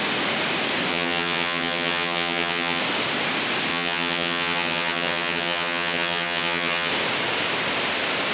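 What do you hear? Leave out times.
Athabasca Falls, a large waterfall on the Athabasca River: a loud, steady rush of heavy whitewater pouring over the rock lip and churning in the gorge below.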